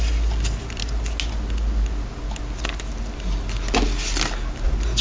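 Paper and cardboard handling: an instruction booklet and a small paper card rustling as they are held and pulled from a cardboard box. Scattered short rustles and clicks, with a sharper snap about four seconds in, over a low steady hum.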